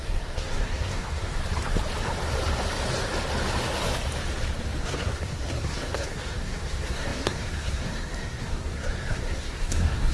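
Calm sea water lapping and trickling among shoreline rocks over a steady low rumble, with a few faint clicks.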